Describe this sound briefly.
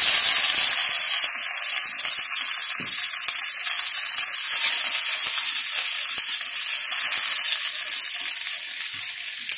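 Potato pancakes frying in shallow oil in a frying pan.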